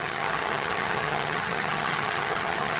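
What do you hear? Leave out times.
Shallow mountain stream running over stones.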